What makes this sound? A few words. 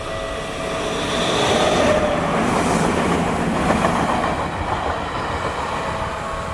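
train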